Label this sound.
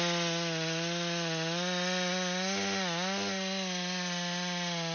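chainsaw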